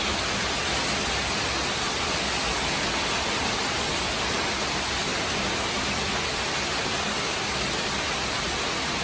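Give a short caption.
Heavy rain pouring down in a steady, unbroken hiss, with no thunderclap.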